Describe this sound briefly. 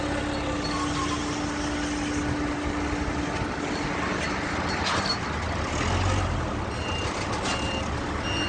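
A forklift with a paper roll clamp runs steadily with a low engine rumble and a steady hum that comes and goes.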